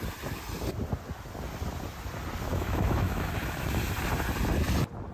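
Water splashing and rushing as Mahindra Thar SUVs are driven fast through a shallow river, with heavy wind noise on the microphone. It grows louder toward the end and cuts off abruptly about five seconds in.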